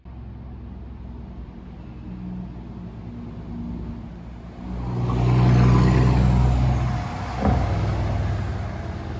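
Diesel engine of a semi coal truck running under power as it passes, the engine note building to its loudest about five seconds in and then easing off. There is a sharp knock about seven seconds in.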